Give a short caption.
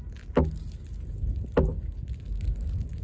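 Wind buffeting the microphone in a steady low rumble, broken by four sharp knocks.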